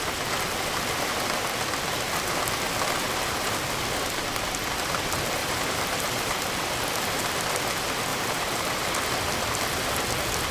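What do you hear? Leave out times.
Recorded rain-sounds track.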